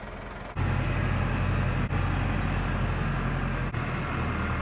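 A tractor engine running steadily and loudly with a low, even note. It comes in abruptly about a second in and drops out for an instant twice.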